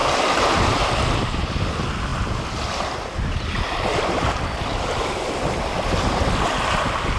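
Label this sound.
waves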